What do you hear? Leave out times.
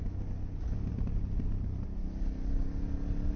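KTM 950's V-twin engine pulling along a dirt trail.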